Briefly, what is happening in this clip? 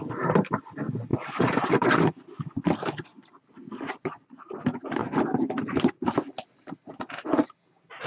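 Handling noise: a run of irregular scrapes and rustles as the plastic display cube of a mini football helmet and other items are moved about the table.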